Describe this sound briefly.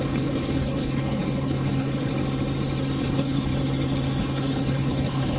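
Helicopter in flight heard from inside the cabin: a steady drone of engine and rotors, with a strong low hum and a stack of steady higher tones.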